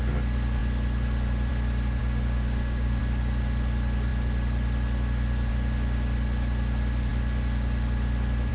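Steady low hum with hiss and a faint high-pitched whine, unchanging throughout.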